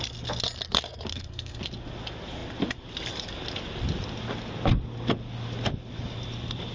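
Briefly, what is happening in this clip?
Keys and metal gear jangling with scattered clicks and knocks as a handcuffed man is put into the back seat of a patrol car, over a steady low hum.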